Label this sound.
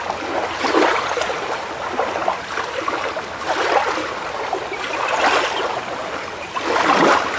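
water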